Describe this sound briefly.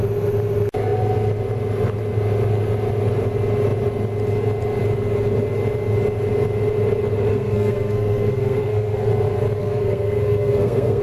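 John Deere combine running steadily while harvesting canola, heard from inside the cab: an even engine and threshing drone with a steady hum.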